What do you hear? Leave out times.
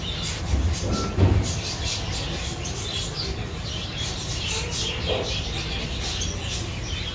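Small birds chirping in many short, thin, high calls over a low steady hum.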